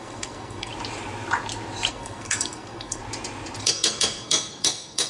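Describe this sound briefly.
Metal ladle stirring thick chili in a stainless steel pot.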